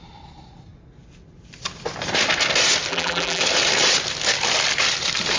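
Paper crinkling and rustling as it is unwrapped by hand, starting about one and a half seconds in.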